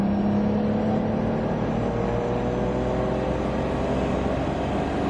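Turbocharged BMW M50 straight-six pulling under load as the car accelerates, its engine note rising slowly in pitch, heard from inside the cabin. It is a tuning run on low boost, about 0.4 bar.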